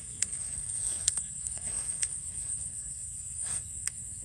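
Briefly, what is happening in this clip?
Leafy herb stems picked by hand, heard as scattered short sharp snaps, over a steady high-pitched insect trill and a low rumble.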